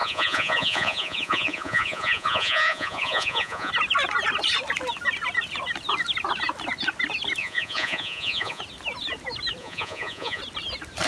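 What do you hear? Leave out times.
A flock of young chickens feeding, calling constantly with many short, high chirps that overlap.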